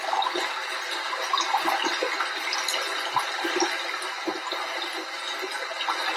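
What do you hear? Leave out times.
Steady running and splashing water, a continuous rush dotted with many small droplet splashes.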